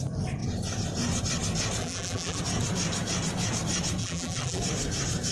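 A piece of sandalwood rubbed against a wet stone slab in quick, even strokes, grinding it down into sandalwood paste.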